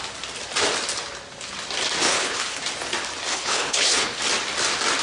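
Clear plastic zip-top bags rustling and crinkling as they are handled and filled, in irregular bursts, the loudest about three and a half seconds in.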